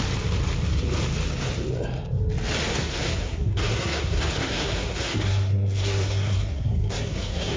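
Clear plastic bag crinkling as it is pulled over and wrapped around a potted bonsai tree, with a few short pauses in the handling.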